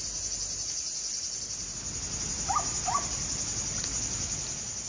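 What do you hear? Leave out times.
Steady, high-pitched chorus of insects.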